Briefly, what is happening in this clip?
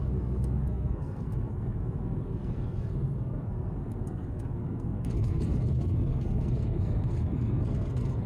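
A car on the move, heard from inside: a steady low rumble of road and wind noise.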